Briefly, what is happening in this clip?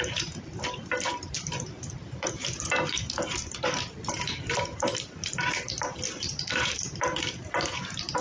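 Tempering spices (mustard seeds, cumin, chana dal and dried red chillies) crackling and spluttering in hot oil in a nonstick frying pan, with a wooden spatula stirring through them.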